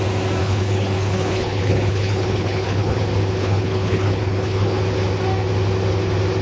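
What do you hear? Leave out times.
Sawmill machinery running steadily: a loud, continuous drone with a constant hum that holds the same pitch throughout.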